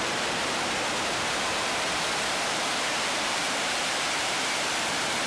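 Loud, steady static-like hiss, overloaded at full scale, with no rise or fall in it.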